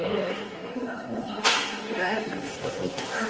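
Indistinct speech in a room, with two short hissing bursts, one about one and a half seconds in and one near the end.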